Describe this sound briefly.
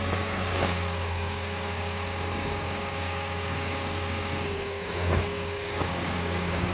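Align T-REX 500 electric RC helicopter in flight, heard from a camera mounted on its nose: the brushless motor, gears and rotor make a steady high whine over lower humming tones. The pitch shifts slightly a few times as the helicopter manoeuvres.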